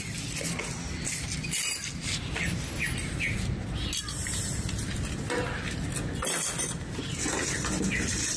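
Rubble and bone fragments being picked through and moved by hand, giving scattered small clinks and scrapes.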